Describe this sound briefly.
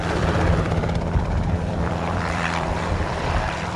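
A helicopter running close by mixed with an all-terrain vehicle's engine, a steady low engine tone under a noisy wash.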